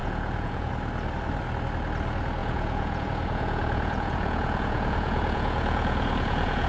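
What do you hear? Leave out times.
Volare micro-bus motorhome's engine running as the bus drives slowly toward the camera, a steady low hum that grows louder as it comes near.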